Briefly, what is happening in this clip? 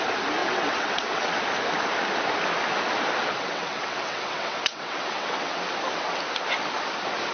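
Shallow stream rushing over rocks, a steady dense water noise. Its level steps down and up slightly a few times, and there are a couple of brief clicks.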